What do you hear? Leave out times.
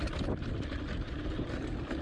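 Hardtail mountain bike descending a rough dirt trail at speed: tyres rolling over dirt and rocks, the bike rattling and knocking over bumps, with wind rushing over the microphone. The rattle comes from loose parts being shaken on the unsuspended frame.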